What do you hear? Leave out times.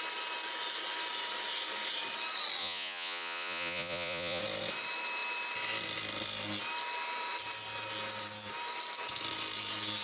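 Electric power tool running with a steady high motor whine.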